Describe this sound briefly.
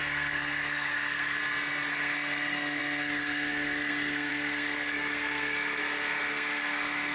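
2001 Haas VF-2B CNC vertical mill running, its spindle driving an end mill that is cutting circular pockets into a round metal plate, with a steady pitched hum and whine.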